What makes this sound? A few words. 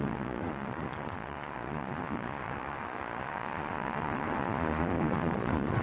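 wind noise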